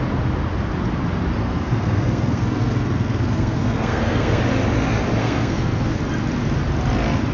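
Steady road traffic noise from cars on the street and the overpass, swelling briefly as vehicles pass.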